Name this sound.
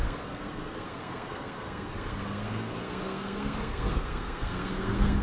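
SUV engine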